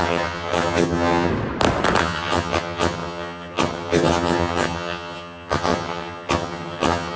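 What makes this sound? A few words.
bangs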